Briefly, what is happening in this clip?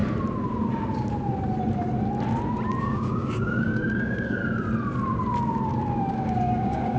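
A siren wailing.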